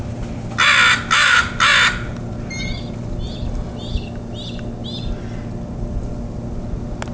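A crow cawing three times in quick succession, loud and harsh, about a second in. A run of fainter, shorter, higher calls from another bird follows.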